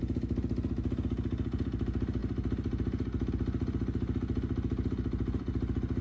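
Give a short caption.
Motocross bike engine running steadily at one pitch.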